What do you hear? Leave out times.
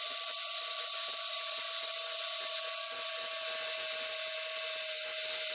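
Drill press driving a spindle into a clamped wooden board to make friction char.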